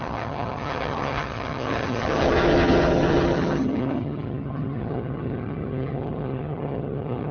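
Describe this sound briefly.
HAL Tejas fighter's General Electric F404 turbofan heard during display flying.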